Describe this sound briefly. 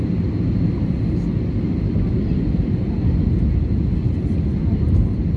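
Steady low roar of cabin noise inside an Airbus A320 on approach: engine and airflow noise heard through the fuselage.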